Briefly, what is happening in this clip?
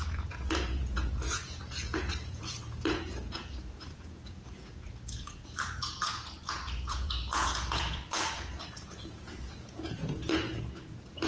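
A person chewing a mouthful of raw leunca (black nightshade) berries and rice: wet chewing with irregular sharp crunches as the berries are bitten.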